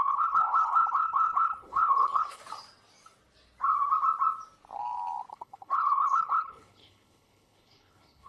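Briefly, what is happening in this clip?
Zebra dove (perkutut) cooing: phrase after phrase of rapid, stuttering trilled coos near one pitch, with short breaks between phrases.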